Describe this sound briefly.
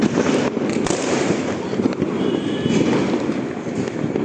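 Many firecrackers and fireworks bursting at once, a dense, continuous popping and crackling with no gaps.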